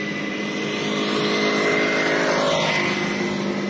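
A motor vehicle's engine running past close by, growing louder to a peak about halfway through and then fading.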